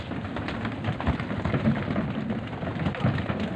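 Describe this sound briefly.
Dense, steady patter of slaps and taps from freshly caught fish landing and flapping on a wooden boat deck during pole-and-line fishing, with splashing water.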